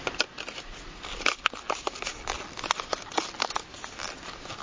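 Thin plastic packaging crinkling as it is handled, an irregular run of small crackles and clicks.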